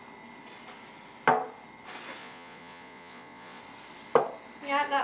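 Tableware set down on a table: a plate knocks down with a short ring about a second in, then another ringing knock near the end followed by a brief rattle and a click.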